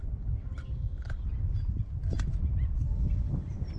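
Wind buffeting the camera microphone as a steady low rumble, with a few sharp clicks and faint short chirps scattered through it.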